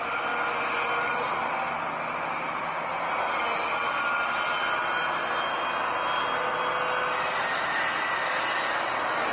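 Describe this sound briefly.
New Holland E215 crawler excavator's diesel engine and hydraulics working under load as it swings and dumps a bucket of soil.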